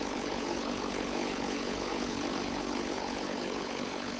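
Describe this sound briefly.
Small motor in the base of an EduScience Dancing Gooey Slime Lab toy running steadily, whirling green slime around inside its clear plastic dome: a loud, even mechanical hum.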